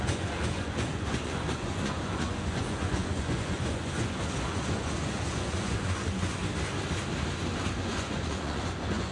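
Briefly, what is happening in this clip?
Freight train of loaded centerbeam lumber flatcars rolling past at speed: a steady, loud rumble and clatter of steel wheels on the rails.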